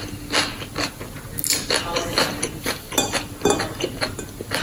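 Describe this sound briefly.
A person chewing a crusty banh mi sandwich: irregular crunches and wet mouth clicks from bites of baguette with chicken, pickled vegetables and cilantro.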